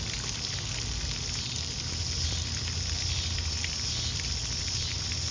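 Steady hiss of running water from a garden hose supplying cooling water to an outboard motor, with a low hum underneath.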